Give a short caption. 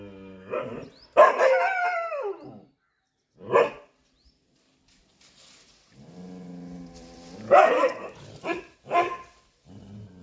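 Chippiparai dog barking at monkeys in the trees: barks in bursts.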